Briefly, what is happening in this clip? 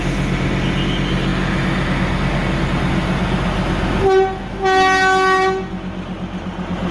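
Narrow-gauge diesel locomotive of the Darjeeling Himalayan Railway toy train running with a steady drone.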